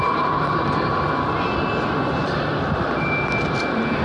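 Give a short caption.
Steady rushing ambient drone of an immersive digital-art installation room.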